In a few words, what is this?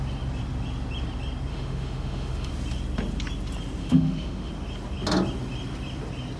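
machinery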